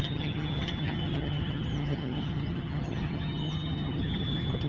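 Low, steady rumble of an express train hauled by a WAP-4E electric locomotive, slowly approaching. Birds chirp briefly over it now and then, and a thin high tone comes and goes.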